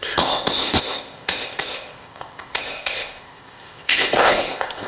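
Hammer tapping a steel chisel against the C-clip retaining a universal joint cap on an axle shaft to work it loose: about seven sharp, ringing metal-on-metal strikes in small groups, then a short scraping, clicking rattle near the end as the clip is pried out.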